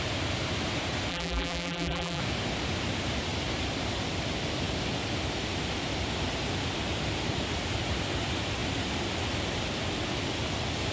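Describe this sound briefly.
Waterfall on a mountain river rushing in full flow, swollen by heavy rains: a steady, unbroken sound of falling water.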